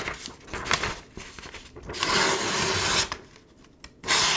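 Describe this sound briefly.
A freshly honed plane blade slicing a sheet of paper to test its sharpness.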